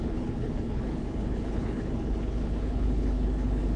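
Car engine idling steadily, heard from inside the cabin as a low, even hum.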